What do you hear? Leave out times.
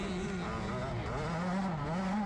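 GasGas MC65's small two-stroke engine revving hard under a rider, its pitch rising and falling between throttle and shifts, over rushing wind noise.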